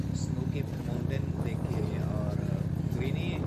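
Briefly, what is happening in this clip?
Royal Enfield Classic 350 single-cylinder engine running under way at a steady riding pace, heard close up from the handlebars.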